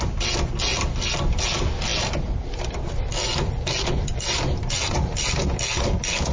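Ratchet wrench with a socket clicking in a steady run, about three clicks a second, as a nut is run down snug on a 3/4-inch yoke bolt.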